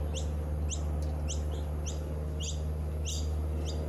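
A bird calling over and over in short, sharply rising chirps, about two a second, over a steady low hum.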